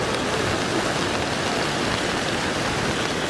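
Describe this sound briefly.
Steady rushing noise of heavy rain and muddy floodwater streaming over a road.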